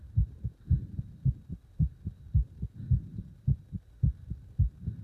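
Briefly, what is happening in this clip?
Strongly beating heart: low, dull thumps repeating in a steady, even rhythm.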